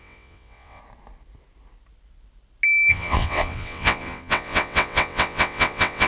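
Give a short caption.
A shot-timer beep.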